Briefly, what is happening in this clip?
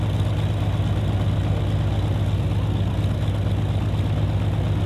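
Hawker Sea Fury's big radial engine idling steadily on the ground, a deep even drone with its propeller turning over.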